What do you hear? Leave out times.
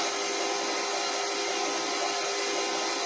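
A CNC milling machine's spindle and end mill cutting aluminium: a steady machine whine with cutting noise, with a compressed-air blow gun used at the cutter to clear chips.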